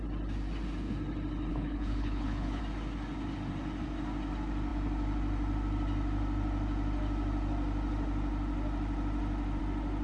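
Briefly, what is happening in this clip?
An engine idling steadily, a low, even hum with a droning tone above it.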